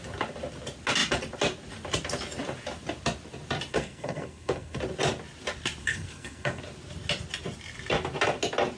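Hard plastic dollhouse parts clicking and knocking as they are handled and fitted together, in irregular taps with a louder knock near the end.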